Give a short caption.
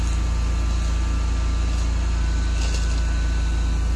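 Sulcata tortoise biting and chewing romaine lettuce.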